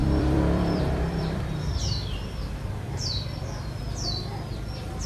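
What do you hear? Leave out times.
Small birds chirping.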